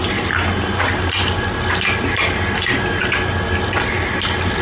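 A man chewing a mouthful of pasta: scattered soft mouth clicks and smacks over a steady low hum.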